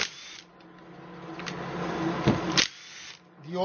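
Small cordless power driver turning a bolt in an engine block: the motor hum builds over about two seconds, with a sharp click near the end, then stops abruptly.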